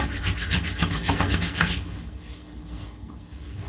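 Hands rubbing moisturizer into the skin of the face: a quick run of rubbing strokes for about two seconds, then fainter.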